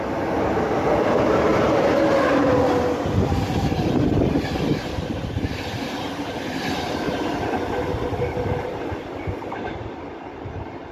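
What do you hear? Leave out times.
Passenger train of alex coaches passing close by on the platform track.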